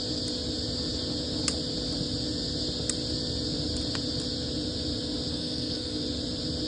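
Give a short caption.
Wood fire burning in an outdoor fireplace, with a few sharp single crackles from the logs.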